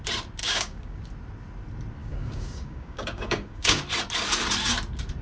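Cordless impact driver with a socket running on bolts in bursts: two short ones in the first second, then a longer run from about three to five seconds in.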